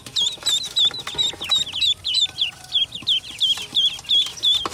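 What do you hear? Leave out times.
A group of ducklings peeping, many short, high chirps overlapping in a rapid stream.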